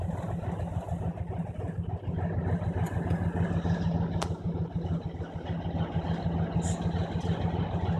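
Diesel locomotive engine idling with a steady low hum that grows louder about two seconds in. It cuts off abruptly near the end.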